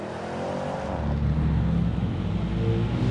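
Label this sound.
car engine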